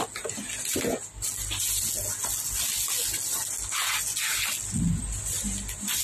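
Bubble wrap rustling and crinkling in bursts as a bubble-wrapped package is handled and lifted out of a cardboard box.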